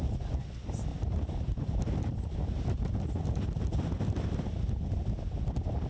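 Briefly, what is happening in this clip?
Wind buffeting a microphone: a gusty low rumble that rises and falls unevenly.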